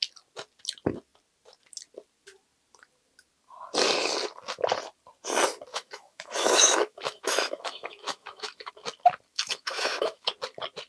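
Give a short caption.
Eating cold mulhoe with somen noodles: crunchy chewing and wet mouth clicks throughout.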